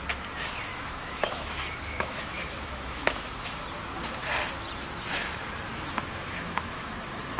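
Tennis ball and racket taps on a clay court: about eight short, sharp knocks at irregular intervals, the loudest at the very start, over a steady faint outdoor background.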